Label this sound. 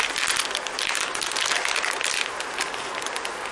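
plastic bag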